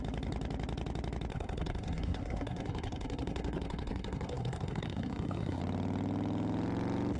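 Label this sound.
motorcycle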